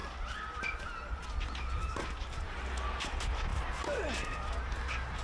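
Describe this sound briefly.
A tennis rally.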